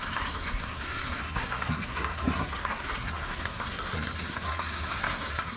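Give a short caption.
Cooking oil sizzling with a steady fine crackle in a frying pan as it heats up for frying.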